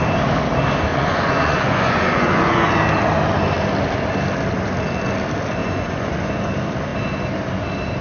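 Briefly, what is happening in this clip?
Road traffic at a busy intersection: a steady hum of passing vehicles.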